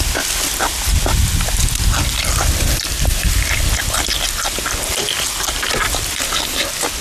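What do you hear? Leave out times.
Close-up eating sounds: chewing and crunching of pounded cucumber salad with boiled eggs, with many small wet clicks and smacks. Gusts of wind rumble on the microphone at times.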